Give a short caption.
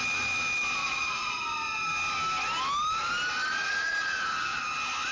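Emergency sirens of a responding fire engine and sheriff's deputy vehicle.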